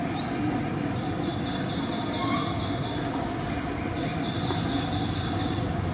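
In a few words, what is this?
bird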